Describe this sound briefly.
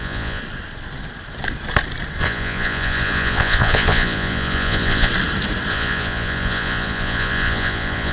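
Steady running noise while riding a maxi-scooter, with loud sharp knocks from jolts.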